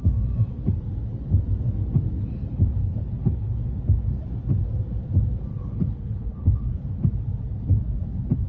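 A steady low hum inside a car, with a soft low thump repeating evenly about every two-thirds of a second.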